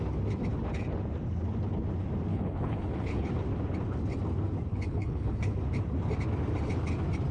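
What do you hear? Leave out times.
Zamperla Windstorm roller coaster train running on its steel track: a loud, steady rumbling of the wheels.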